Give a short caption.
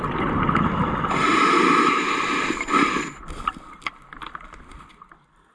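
Scuba diver breathing through a regulator underwater.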